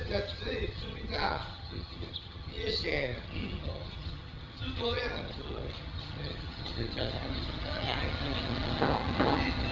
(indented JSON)
{
  "title": "塘岐村, Beigan Township - In the bus station",
  "date": "2014-10-14 07:40:00",
  "description": "In the bus station, A small village in the morning",
  "latitude": "26.22",
  "longitude": "120.00",
  "altitude": "10",
  "timezone": "Asia/Taipei"
}